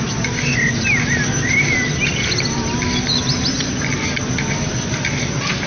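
Rural outdoor ambience: a steady high insect drone and scattered short bird chirps over a low steady hum. There are a few faint taps of a small kitchen knife on a wooden cutting board.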